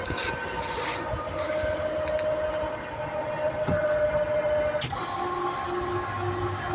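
Electric drive of a FADIEL swivel-out car seat running as the seat turns and moves out through the door opening, a steady motor whine. About five seconds in there is a sharp click, after which the motor note changes and a tone pulses about twice a second.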